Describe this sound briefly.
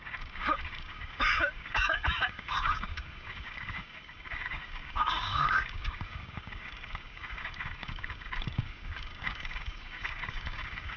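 Mountain bike ridden fast on dirt singletrack: tyres rolling over the trail and the bike rattling over bumps, with wind noise on the camera microphone.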